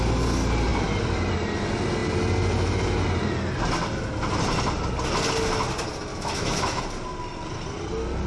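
Inside a 1996 RTS city bus under way: a steady low engine and drivetrain drone, with a whine that slowly rises and falls in pitch. From about three and a half to six and a half seconds in there is a run of rattles.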